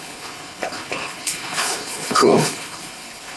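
Small clicks and taps of metal needle-nose pliers working a guitar's switch and handling the wooden body, with a short louder sound about two seconds in.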